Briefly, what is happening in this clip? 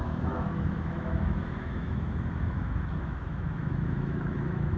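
Steady low outdoor traffic rumble.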